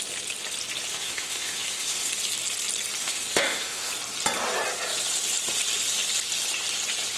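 Andouille sausage sizzling in butter and rendered fat in a hot frying pan, a steady hiss, with two short sharp clicks about three and a half and four and a half seconds in.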